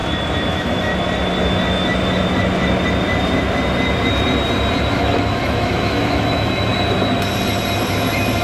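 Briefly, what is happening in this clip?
Diesel locomotive running as it passes.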